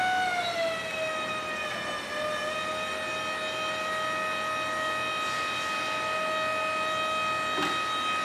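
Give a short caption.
Hydraulic pump motor of a Crown 5700 series electric reach truck whining steadily as it raises the mast and forks.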